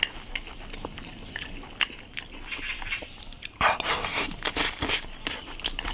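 A person eating close to the microphone: rice with cured pork and potato shoveled off a bowl's rim into the mouth with chopsticks, with a loud slurping rush about three and a half seconds in, and wet chewing with many small clicks between.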